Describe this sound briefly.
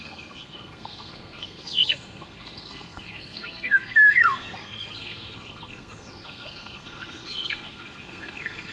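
Oriole singing.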